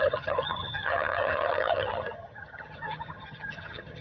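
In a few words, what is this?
turkey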